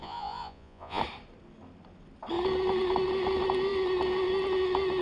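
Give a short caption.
Electric gear motors of a 1:50 scale Kyosho Komatsu PC1250 RC excavator model running as it drives on its tracks.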